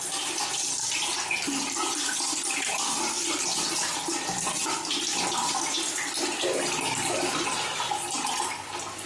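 Water running from a tap and splashing unevenly as a man rinses his freshly clipped head under it.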